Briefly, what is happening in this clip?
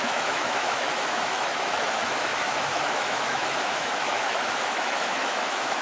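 Water rushing and splashing steadily in a boat's wake.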